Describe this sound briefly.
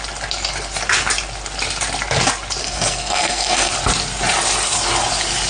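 Wooden spoon stirring pesto-coated pasta and grated cheese in a stainless steel pot, with scattered knocks and scrapes of the spoon against the pot.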